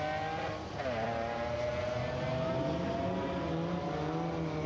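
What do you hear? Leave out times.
Two drag-racing cars, one a supercharged Hyundai Tiburon, launching off the line at full throttle and accelerating through the gears.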